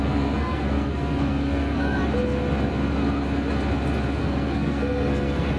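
Cabin noise of an Airbus A319-111 climbing after takeoff: the CFM56 turbofan engines and the airflow make a steady low rush with several steady hums over it.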